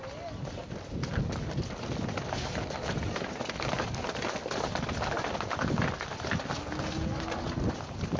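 Herd of Holstein-Friesian dairy cows walking out across a concrete yard, many hooves clattering in an irregular stream of knocks and clicks.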